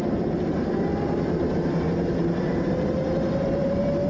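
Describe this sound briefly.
Electric motorcycle accelerating flat out.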